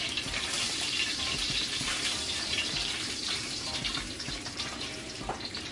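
Chicken wings frying in a pan of hot oil: a steady sizzle with many small pops.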